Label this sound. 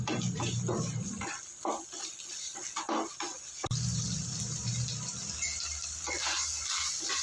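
frying food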